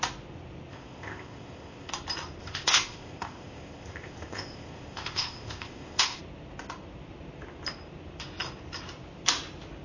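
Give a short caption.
Irregular series of sharp clicks and light metallic clinks from a Spanish Mauser FR8 bolt-action rifle being handled and loaded with cartridges, about twenty in all, some with a brief high ring.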